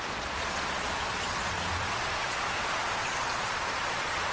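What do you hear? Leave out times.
Shallow stream trickling and babbling over stones: a steady, faint rush of running water.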